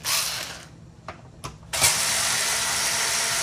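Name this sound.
electric screwdriver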